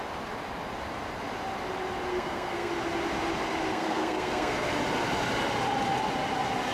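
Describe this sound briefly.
A Tokyo Waterfront Area Rapid Transit 70-000 series electric train braking into the station over rumbling wheels.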